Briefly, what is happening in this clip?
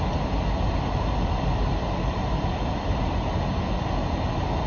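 Steady low rumble and air rush inside the cabin of a parked car that is running, unchanging throughout.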